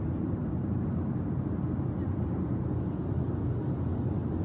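Steady low rumble of cabin noise inside a Boeing 737-800 airliner, even throughout with no distinct events.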